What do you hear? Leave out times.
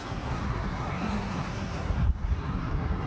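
Steady traffic noise from a highway beside the lot, with high whines from an electric Traxxas RC truck's motor rising and falling several times as it speeds up and slows down.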